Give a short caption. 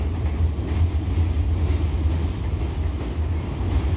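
R62A subway train running along an elevated steel structure: a steady low rumble.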